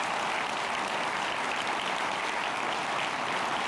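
Large indoor audience applauding steadily, a dense, even clapping that holds at one level.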